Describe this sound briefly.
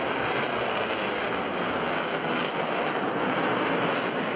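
Twin jet engines of a US Navy Blue Angels F/A-18 Hornet running at high power as it climbs away, a loud continuous jet noise with sweeping tones that fall just after it passes.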